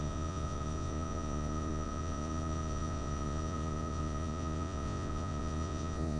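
Bell 206B JetRanger III helicopter in flight, heard inside the cockpit: the steady whine of its Allison 250 turboshaft engine over the low rumble of the rotor.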